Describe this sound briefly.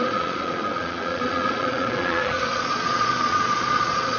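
Dyson DC07 upright vacuum cleaner, fitted with a 120-volt motor, running on carpet with a steady whine.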